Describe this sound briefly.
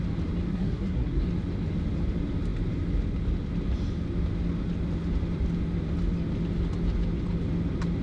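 Cabin noise of a jet airliner taxiing: a steady, low engine rumble with a constant hum.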